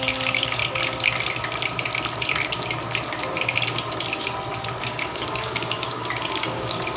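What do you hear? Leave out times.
Pork leg deep-frying in hot oil: a steady sizzle with dense crackling as the skin blisters and crisps, over a low steady hum.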